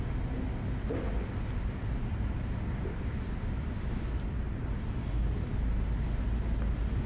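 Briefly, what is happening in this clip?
Steady low hum with a soft air hiss inside the cabin of a 2016 Toyota Land Cruiser, its engine idling and climate fan running.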